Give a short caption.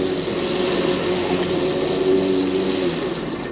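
Tow truck running.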